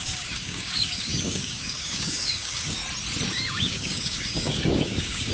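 A large flock of blackbirds calling together, a dense chorus of overlapping high chirps and whistles, with low gusty rumbles underneath that are strongest about four and a half seconds in.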